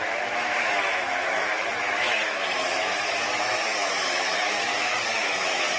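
Motorcycle engines running inside a steel-mesh globe of death, their pitch rising and falling in waves as the riders circle the cage.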